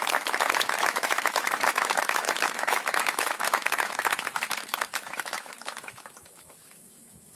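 Audience clapping, dense and loud for about six seconds, then thinning out and dying away near the end. A steady high insect buzz runs underneath.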